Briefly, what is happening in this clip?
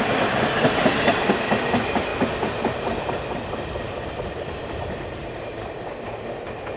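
Amtrak Superliner passenger cars rolling past, the wheels clickety-clacking over the rail joints, fading as the train moves away.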